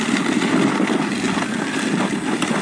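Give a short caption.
Wheels of a child's low three-wheel drift trike rolling and sliding over a dirt and gravel drive, a steady gritty rumble with scattered small clicks of loose stones.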